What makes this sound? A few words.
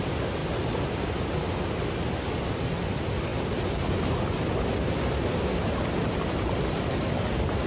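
waterfall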